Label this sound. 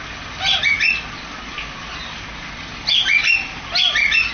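birds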